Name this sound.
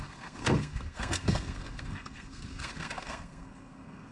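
car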